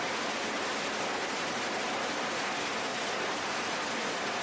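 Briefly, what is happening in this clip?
Loud, steady jet engine noise from F/A-18 Super Hornets at launch power on a carrier catapult.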